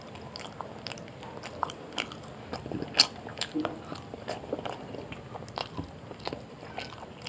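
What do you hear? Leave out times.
Close-miked chewing and mouth sounds of a person eating roti and chicken curry by hand.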